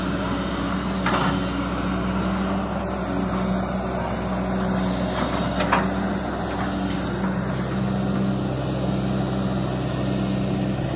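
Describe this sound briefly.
Sumitomo hydraulic excavator's diesel engine running steadily.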